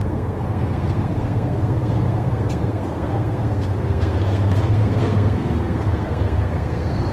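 Steady low rumbling background noise, even throughout, with a few faint clicks.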